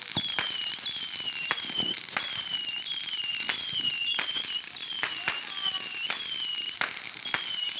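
Consumer ground fireworks going off: sharp pops about once a second over a steady high hiss. A high, falling, whistle-like chirp repeats a little under twice a second.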